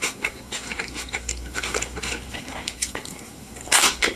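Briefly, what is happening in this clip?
Raw celery stalks being bitten and chewed close to the microphone: a steady run of crisp, watery crunches.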